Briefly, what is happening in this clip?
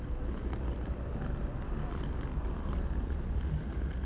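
City street ambience.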